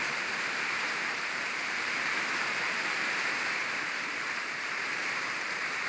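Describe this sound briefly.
Heavy rain pouring down on a road and roofs: a loud, steady hiss.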